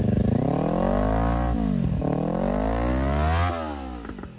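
Kawasaki Ninja 400 parallel-twin engine revved twice through an aftermarket slip-on silencer, with a bassy note. Each rev rises in pitch and falls back, and the engine sound drops away near the end.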